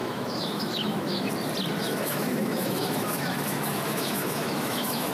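Small birds chirping faintly in short, quick notes, scattered irregularly, over a low steady background hum.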